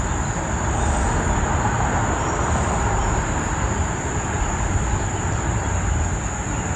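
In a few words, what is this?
cricket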